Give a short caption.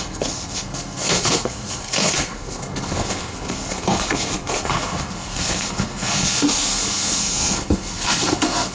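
Cardboard shipping box being opened by hand: scattered sharp rustles, crackles and knocks of cardboard.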